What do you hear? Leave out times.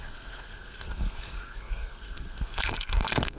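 Seawater sloshing and splashing against a waterproof GoPro housing at the surface.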